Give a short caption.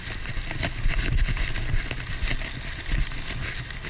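Mountain bike rolling on a gravel dirt path: tyres crunching and the bike rattling over small bumps, mixed with the ticking buzz of its Hope Pro 4 rear hub.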